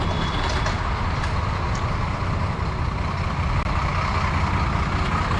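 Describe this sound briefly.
Engine of a double-decker tour bus running at a stop.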